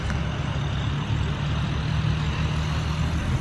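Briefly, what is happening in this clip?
Steady low rumble of engine and road noise heard from inside a moving vehicle.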